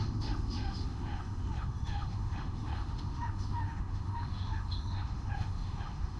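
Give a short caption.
Several marsh birds calling.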